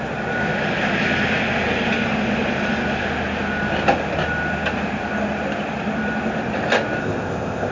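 A steady rumble with a low hum that swells about half a second in, with a few light clicks past the middle and one sharper click near the end.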